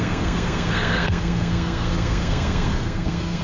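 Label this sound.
bicycle road noise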